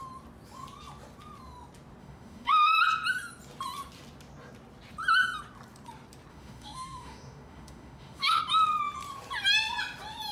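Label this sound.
puppy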